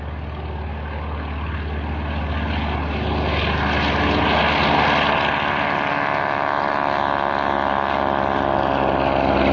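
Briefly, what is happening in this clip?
Propeller aerobatic aircraft flying by in formation: the radial engines of biplanes and a small monoplane drone together.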